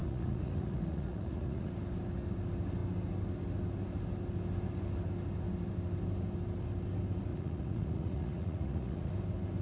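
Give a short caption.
Interior of a regional express train running steadily between stations: a constant low drone with the rumble of the wheels on the track.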